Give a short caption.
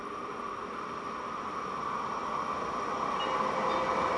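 Diesel locomotive hauling a construction train approaching on the rails, its engine and running noise growing steadily louder as it nears.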